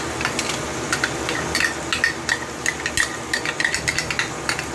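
Metal spoon clinking and scraping against a stainless steel pan and utensils as mayonnaise is spooned out of a cup into the pan: a rapid, irregular run of light clinks, many with a brief ringing tone, over a faint steady hiss.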